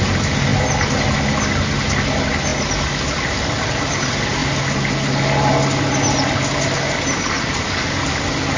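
Small birds chirping faintly, short high chirps scattered throughout and more frequent in the second half, over a steady background hum and hiss.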